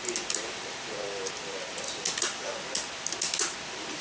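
Typing on a computer keyboard: irregular keystrokes with a few sharper, louder clicks in the second half.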